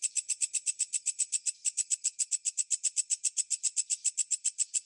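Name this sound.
bush cricket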